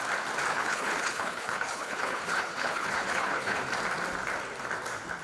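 Audience applauding steadily in a concert hall. Near the end the applause cuts off suddenly and an orchestra with brass begins to play.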